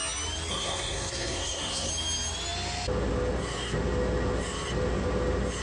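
Power tools working a piece of pine. For about three seconds a motor runs with a pitch that wavers and glides; then, after a sudden change, a steadier running tool takes over with a regular pulse about once a second.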